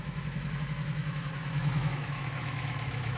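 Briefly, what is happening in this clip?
1947 Austin FL1 hire car's engine running as the car drives up a muddy lane, a low steady hum growing louder as it approaches.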